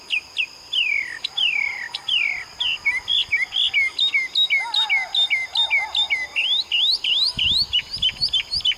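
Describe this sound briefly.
Northern mockingbird singing: a varied string of phrases, each a quick run of the same note repeated several times.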